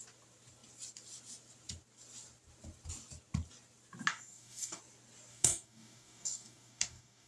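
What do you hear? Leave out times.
Hands working on a kitchen countertop: light taps and clicks as canned biscuit dough rounds are pulled apart and set down and a plastic rolling pin is picked up.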